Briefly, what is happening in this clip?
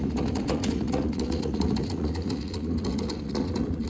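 Small desktop pen plotter (handwriting robot) running as it writes on paper: a steady motor hum with rapid fine ticking from its stepper motors.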